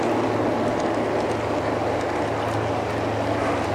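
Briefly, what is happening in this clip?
G-scale model freight cars rolling past on garden-railway track, a steady rolling clatter of wheels on rail.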